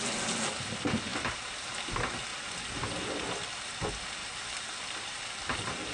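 Turkey bacon and egg-soaked French toast frying on an electric griddle: a steady sizzling hiss, with a few brief clicks, the loudest about a second in.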